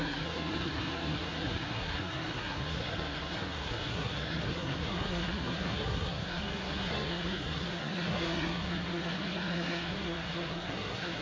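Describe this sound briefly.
Diesel engine of a large Terex mobile crane truck running steadily.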